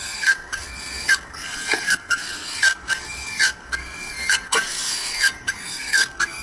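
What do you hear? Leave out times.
Peregrine falcon chick giving shrill begging calls while an adult tears up prey to feed it, over a steady hiss.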